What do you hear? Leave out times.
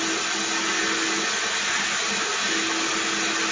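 Abrasive blasting in a blast cabinet: a steady hiss of compressed air and grit from the blast gun, stripping old paint and rust off a pressed-steel toy car body, with a faint low hum underneath.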